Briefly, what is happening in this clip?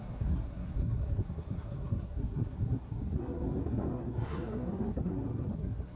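Wind buffeting the microphone of a camera on a moving bicycle.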